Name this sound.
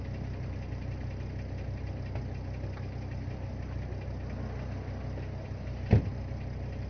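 engine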